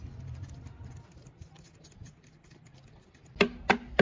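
A quick run of four sharp knocks, about three to a second, near the end, over a faint low hum.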